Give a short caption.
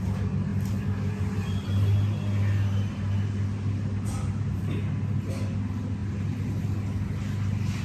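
A steady low mechanical hum with a few faint light clicks over it.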